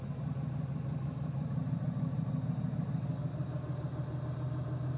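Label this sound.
car engine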